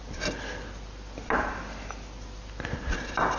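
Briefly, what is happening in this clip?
Light knocks and taps of a try square's metal blade being set down and shifted against a pine stile and the bench top, some ringing briefly.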